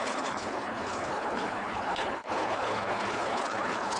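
A toasted marshmallow being bitten and chewed: a few faint soft clicks over a steady background hiss.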